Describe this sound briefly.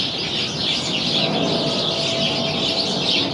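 A flock of sparrows chirping nonstop, many birds calling over one another in a dense, steady chatter.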